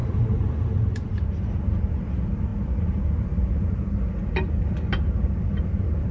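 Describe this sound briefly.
Steady low rumble with a few faint clicks and a brief hiss, a constant mechanical or room background.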